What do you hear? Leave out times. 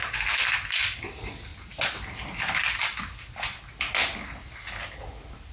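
A puppy crunching dry kibble from a plastic food dish: irregular crisp crunches and small clicks of kibble against the bowl.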